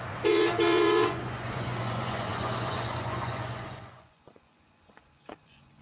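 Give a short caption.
A 1960 Dodge Dart Phoenix convertible with a 318 V8 driving past.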